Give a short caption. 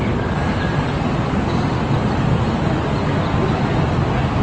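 Steady outdoor rush of wind noise on the microphone.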